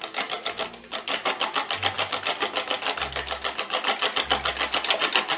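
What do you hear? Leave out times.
Wire whisk beating two raw eggs in a mixing bowl.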